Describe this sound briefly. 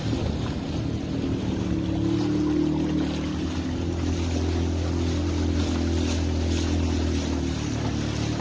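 Outboard motor pushing a narrow wooden boat upriver, running steadily.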